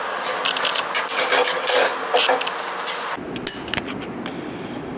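Metal clicks and rattles from a bandsaw blade and its bearing blade guides being handled as the blade is fitted. There is a quick run of clatters, then one sharp click a little after three seconds in.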